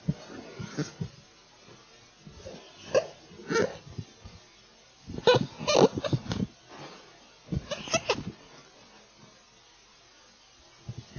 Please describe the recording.
Magazine Circling with Marker d7s
Using a marker to circle things in a magazine
Magazine, marker, Paper, writing